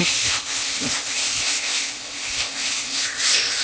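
A chalkboard eraser rubbed back and forth across a blackboard in repeated strokes, wiping off chalk writing.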